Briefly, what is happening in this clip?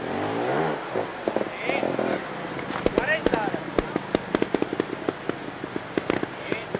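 Spectators shouting and calling out over a trials motorcycle's engine, which revs in short sharp bursts as the rider works up a rock section.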